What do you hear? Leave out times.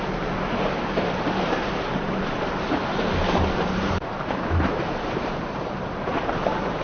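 Outdoor waterside noise: wind buffeting the microphone over lapping water.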